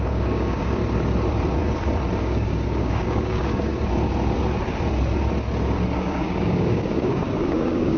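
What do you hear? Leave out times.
Fishing boat's engine running under way, with water rushing along the hull.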